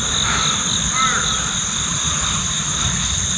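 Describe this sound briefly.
Steady outdoor insect chorus, crickets buzzing in a continuous high drone.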